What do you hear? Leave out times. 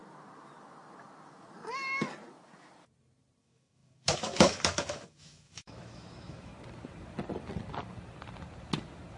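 A domestic cat meowing.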